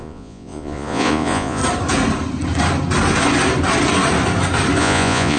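Empty metal hand truck (two-wheel dolly) being wheeled into a trailer, its frame and wheels rattling and clattering over the floor. The rattle builds about a second in and stays busy, with a sharper knock near the end.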